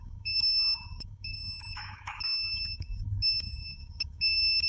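Solax Transformer scooter's warning beeper sounding in a steady pattern of high beeps, about one a second and each about half a second long, as the scooter folds on the remote's command. A low motor hum runs underneath, with a few short mechanical clicks.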